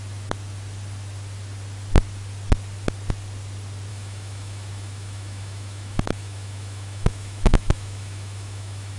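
Computer mouse button clicking: about a dozen sharp clicks, single and in quick clusters, over a low steady electrical hum.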